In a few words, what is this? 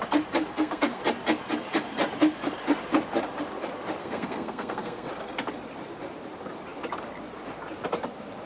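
steam train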